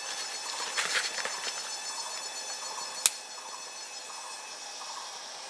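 Dry sticks rustling as they are handled, then a single sharp snap a little past the middle as a thin stick is broken, over a steady high-pitched drone of forest insects.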